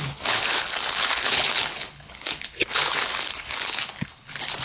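Plastic bag crinkling as it is handled: a long stretch of rustling for about two seconds, then shorter crinkles with a sharp click about three seconds in.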